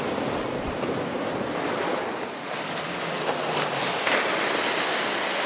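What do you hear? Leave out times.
Rush of breaking waves and hull spray from a center-console boat running fast through rough water, with wind buffeting the microphone.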